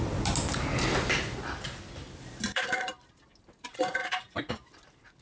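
A few faint, short clicks scattered over quiet room tone, with near silence between them.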